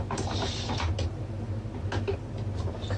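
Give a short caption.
Light, irregular clicks and taps of a screwdriver and plastic parts as a desk fan's motor housing is unscrewed and taken apart.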